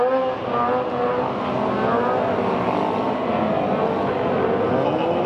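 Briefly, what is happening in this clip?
An engine running steadily, its pitch wavering up and down with the revs.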